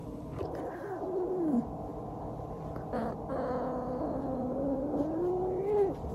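A cat giving two long, low, drawn-out angry yowls. The first falls in pitch; the second is longer, rising and then dropping away at the end. A short click sounds between them.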